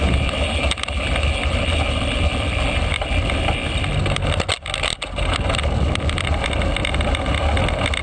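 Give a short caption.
Riding noise from a bicycle-mounted camera: a steady rumble of wind on the microphone and tyres on the road, with knocks and rattles from the mount now and then.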